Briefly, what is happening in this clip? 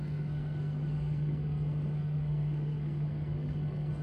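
Jet engines of a Ryanair Boeing 737 at takeoff thrust, heard inside the cabin during the takeoff roll and lift-off: a steady loud drone with a strong low hum. There are a few short rattles from the cabin.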